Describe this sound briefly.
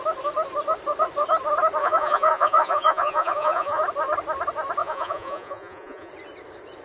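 Damara red-billed hornbill calling.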